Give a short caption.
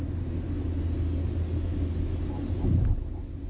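Steady low rumble of a car's tyres and engine heard from inside the cabin while driving on a wet road.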